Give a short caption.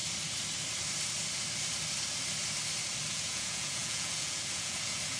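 Steady hum and hiss of a kitchen range-hood fan running over a gas hob, with food frying in a pan as it is stirred.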